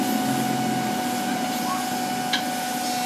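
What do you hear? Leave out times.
Compressed-air spray gun hissing steadily as finish is sprayed onto a hardwood tabletop, with a steady hum beneath.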